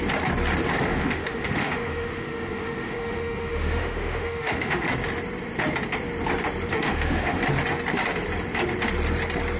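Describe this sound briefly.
JCB backhoe loader's diesel engine running steadily as the backhoe bucket digs muck out of a drain, with many sharp clanks and knocks from the bucket and arm.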